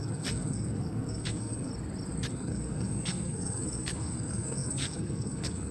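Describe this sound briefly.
Crickets chirring steadily at night.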